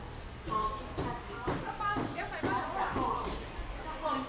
indoor markets
Binaural recordings
Sony PCM D100+ Soundman OKM II